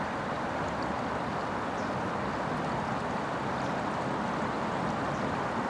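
Steady rush of shallow river water flowing over a stony bed, with a few faint high ticks.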